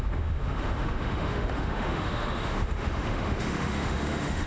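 Steady rumble of a motor vehicle riding along a road, engine and road noise with wind buffeting the microphone.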